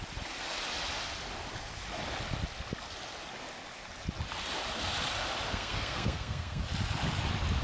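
Small waves washing onto a sandy beach, the wash swelling about half a second in and again around the middle, with wind buffeting the microphone.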